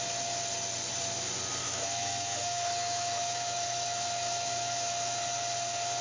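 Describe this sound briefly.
CNC-converted X2 mini mill's spindle running steadily under power, drilling an aluminium part, with a constant whine over a steady hiss.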